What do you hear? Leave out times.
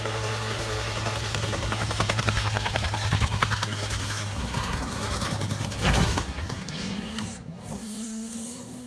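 Helicopter rotor blades chopping steadily as the helicopter descends to land.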